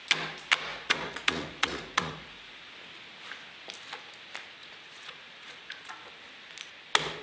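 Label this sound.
hatchet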